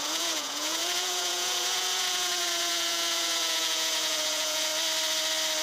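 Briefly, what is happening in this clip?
Honda CBR600RR's 600 cc inline-four engine running at high revs on track, with wind rushing past.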